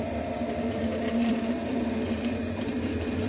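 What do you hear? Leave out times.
Delta 3D printer running a print: its stepper motors whine in steady, slightly wavering tones as the print head moves around the part.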